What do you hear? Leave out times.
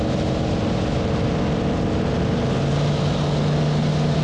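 Cammed LS3 V8 of a Holden Commodore droning at a steady cruise.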